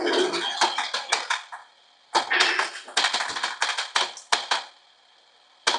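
TOMY Galaxy Pinball tabletop toy pinball machine in play: rapid plastic clicking and rattling from the flippers and the small balls knocking around the playfield. The clicking comes in three bursts, the first breaking off about one and a half seconds in, the second from under two and a half seconds in to about four and a half seconds in, and the last starting near the end.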